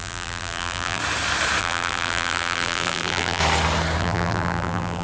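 Subaru Impreza WRX STI's flat-four engine and its tyres on snow as the car drives by towing a small box trailer. The sound builds to a peak about two-thirds of the way through and then eases off, with a steady low engine drone in the later part.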